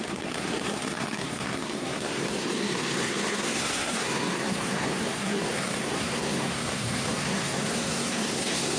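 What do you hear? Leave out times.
Steady rain falling on a city street, with many small drop ticks.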